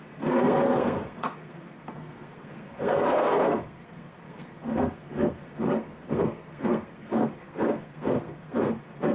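Vinegar-dampened paper towel rubbing around the glass rims of mason jars, in short strokes about two a second, cleaning the rims so the canning lids will seal. Two longer, louder hissing swells come about a half and three seconds in.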